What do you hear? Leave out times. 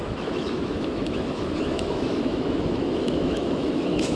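Waves breaking and washing up over a pebble shore, with wind buffeting the microphone: a steady rushing noise with a few faint ticks.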